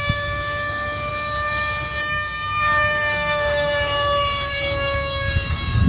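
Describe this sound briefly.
Whine of the electric model plane's 2200kv brushless motor and propeller in flight, a steady high tone that drifts slightly up and down in pitch as the plane passes overhead.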